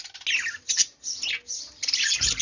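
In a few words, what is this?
budgerigar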